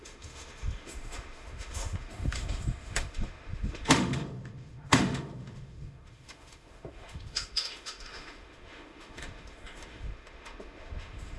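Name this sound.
gunshot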